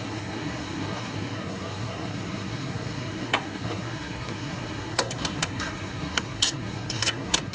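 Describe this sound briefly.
Heidelberg Printmaster PM 74 offset press humming steadily during a plate change.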